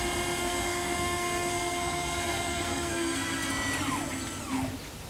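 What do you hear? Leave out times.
Level-crossing barrier drive motors raising the two booms.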